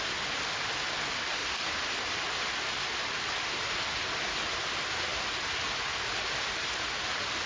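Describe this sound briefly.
Water leaking through and spilling over the wooden top gates of a canal lock, splashing steadily into the lock chamber below.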